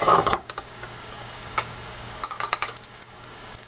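Small metal parts of a Shimano Torium star-drag reel clicking and clinking as the handle's nut cap and the star drag are tightened by hand and with a tool. A short louder clatter comes near the start, then scattered clicks, with a quick run of them past the halfway point.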